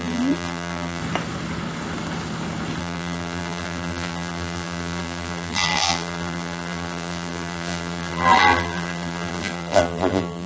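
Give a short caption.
Pot of chicken curry with glass noodles cooking on a gas stove, a steady soft sizzle throughout.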